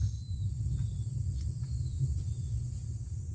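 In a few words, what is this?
insects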